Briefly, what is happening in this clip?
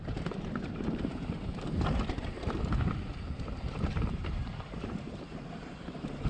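Downhill mountain bike clattering over a rocky trail: irregular knocks and rattles as the tyres hit stones and the bike jolts, over a steady rumble of tyre and riding noise.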